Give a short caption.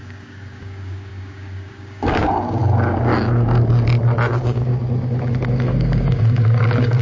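Washing machine running, heard from inside the water-filled tub: a steady low motor hum with water churning.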